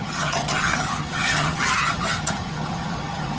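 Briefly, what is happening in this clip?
Metal fork stirring and scraping molten caramelized sugar in a frying pan.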